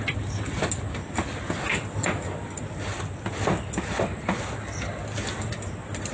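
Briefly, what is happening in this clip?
Ripe palmyra palm fruit rubbed by hand against a woven bamboo basket set on a steel plate, scraping its pulp through the weave: a soft scraping with irregular clicks and knocks.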